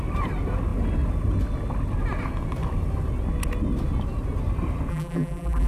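Steady low rumble of wind and choppy sea water on a kayak-mounted action camera, with a few faint clicks from a baitcasting reel being handled.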